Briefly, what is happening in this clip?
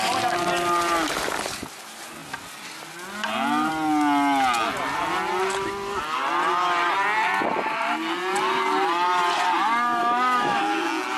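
A herd of calves mooing, many calls overlapping almost without a break, each call rising and falling in pitch.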